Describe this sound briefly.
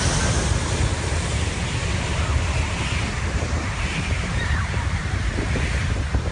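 Jet airliner's engines run up to takeoff power, a rising whine over a heavy rumble of jet blast, with the blast buffeting the microphone.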